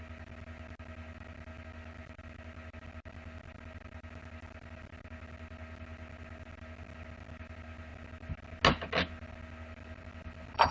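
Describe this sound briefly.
A steady hum made of several held tones. Sharp clicks stand out over it.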